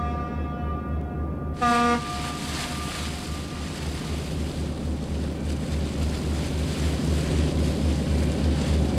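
Tugboat whistle giving two short toots about two seconds apart, the second trailing off, over a steady low rumble.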